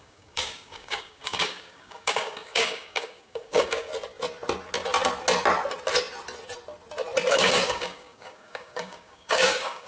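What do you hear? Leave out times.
Scissors cutting around a thin aluminium soda can: an irregular run of sharp metallic snips and crinkles, with a few short pauses.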